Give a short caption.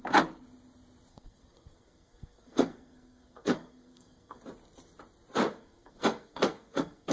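Snow blower parts and their bubble-wrap packing being handled: about fifteen short, sharp knocks and crinkles in irregular bursts.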